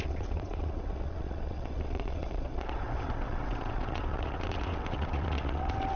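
Falcon Heavy's 27 Merlin 1D engines in flight, a loud, steady low rumble during ascent. Near the end, whistles and cheering begin to rise over it.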